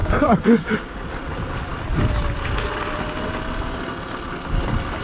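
Wind rumbling on the microphone and tyre noise as an electric dirt bike rolls slowly at about 10 km/h, with a faint steady motor whine.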